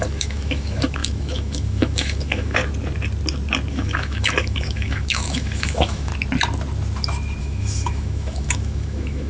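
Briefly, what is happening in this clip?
Close-miked chewing of soft mango cake and whipped cream: many small wet mouth smacks and clicks over a steady low hum.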